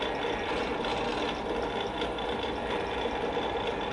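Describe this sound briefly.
Drill press running steadily, spinning a small metal part in its chuck down onto a stationary drill bit clamped in the vise.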